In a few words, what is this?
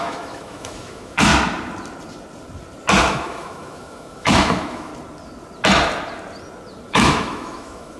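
axe and saw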